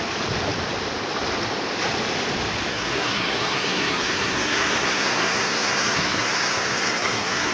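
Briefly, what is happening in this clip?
Banaz Çayı running high and fast with muddy rainwater, a steady loud rush of water over rapids.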